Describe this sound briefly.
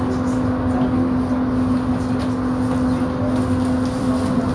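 Cabin sound of an MTR Tung Chung line A-train running between stations: an even low rumble from the track with a steady hum held at one pitch.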